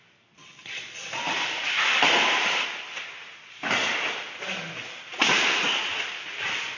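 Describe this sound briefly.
Sounds of a doubles badminton rally in a sheet-metal hall.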